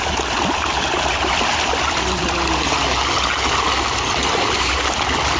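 A dense shoal of fish churning at a pond's surface, a steady mass of small splashes and water patter with many tiny clicks.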